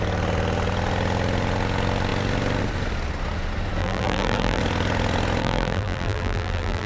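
Harley-Davidson Softail Deluxe's Milwaukee-Eight V-twin under acceleration, the engine note climbing through the gears with two upshifts, about two and a half and five and a half seconds in. The engine is new and not yet run in.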